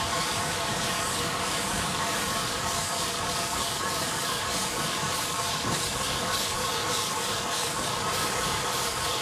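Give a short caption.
Mount Washington Cog Railway steam locomotive No. 9 'Waumbek' working along the track, its exhaust chuffing rapidly and evenly over a steady hiss of steam.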